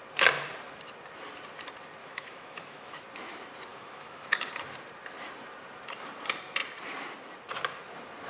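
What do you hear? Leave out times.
Irregular plastic clicks, snaps and knocks, with light scraping and rattling, as a 3.5-inch hard drive in its blue plastic carrier is unclipped and lifted out of a desktop computer's metal case.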